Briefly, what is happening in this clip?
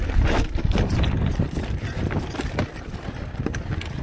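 Mondraker Crafty electric mountain bike ridden over rocky trail: tyres crunching and knocking over stones, with the bike clattering and rattling over the bumps.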